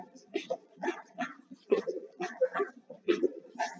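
A voice vocalising continuously in quick, choppy syllables, speech-like but with no words that can be made out.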